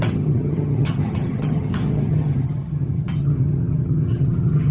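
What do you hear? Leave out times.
Hammer striking a metal tool set in a hole in a concrete floor.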